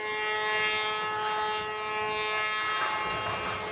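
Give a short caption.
Several ship horns sounding together in long, steady blasts of different pitches as a cargo ship is launched sideways.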